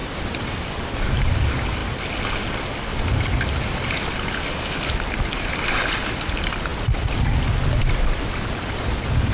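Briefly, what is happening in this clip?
Lake water gently sloshing and lapping around someone moving through it.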